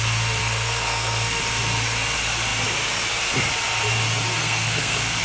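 A power tool running steadily: an even drone with a low hum and a hiss above it.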